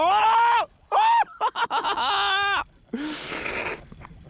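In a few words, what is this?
human voice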